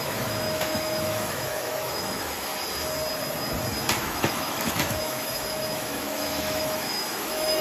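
Upright vacuum cleaner running steadily as it is pushed over a hard floor and onto a rug. A few sharp clicks come from the head, a couple around the middle and a couple near the end.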